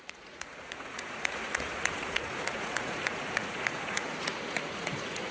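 Audience applause, swelling over the first second, with sharp individual claps standing out above it at a steady pace of about three a second.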